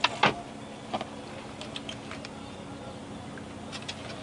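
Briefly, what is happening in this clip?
Scattered clicks, knocks and light metallic clinking of fishing gear and landing net as a redfish is netted and brought aboard.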